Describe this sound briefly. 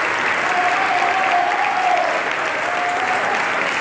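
Audience applauding steadily, a dense sustained clapping, with a few short wavering tones rising over it.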